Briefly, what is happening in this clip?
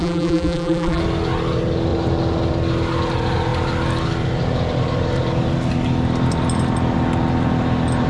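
Gas chainsaw running during the felling of a maple tree's trunk sections.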